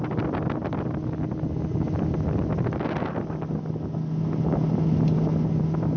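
Outboard motor of a speeding motorboat running steadily, its low hum growing louder about three and a half seconds in, with wind buffeting the microphone throughout.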